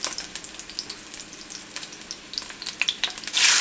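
Onion pieces frying in hot oil in a stainless steel pan, with scattered crackling pops. About three and a half seconds in, blended tomato and chile salsa is poured into the hot oil, and the pan breaks into a sudden, loud, steady sizzling hiss.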